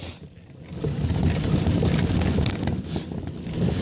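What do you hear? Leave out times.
Wind buffeting the microphone over the rumble of mountain-bike tyres on a dirt track, with rattles and knocks from the bike over bumps.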